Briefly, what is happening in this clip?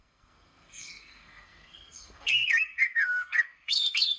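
Chestnut-capped thrush (anis kembang) singing.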